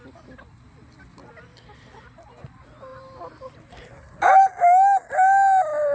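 A rooster crowing about two-thirds of the way in: a loud crow of several notes, the last one long and falling in pitch at its end. Before it, chickens cluck softly.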